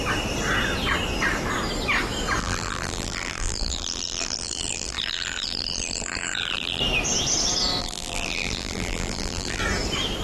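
Wild birds chirping and singing in many short high calls and trills, busiest in the middle, with a lower pitched call about seven and a half seconds in.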